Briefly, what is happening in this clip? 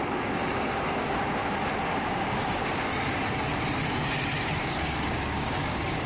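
Class 47 diesel-electric locomotive's Sulzer twelve-cylinder engine running steadily as it passes slowly at the head of a train of coaches, a loud constant drone with the rumble of the train.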